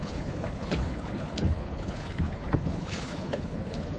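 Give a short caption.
Wind on the microphone over small waves lapping against a sit-on-top kayak's hull, with scattered light knocks.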